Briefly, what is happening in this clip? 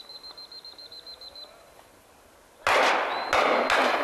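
Shotgun shots.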